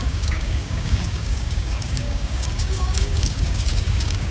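A steady low rumble, with faint scattered clicks and a few soft, short squeaks from macaques.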